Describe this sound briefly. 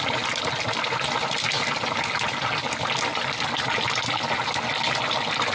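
Watery vegetable curry bubbling at a boil in an iron kadai over a wood fire, a steady seething with many small pops and crackles.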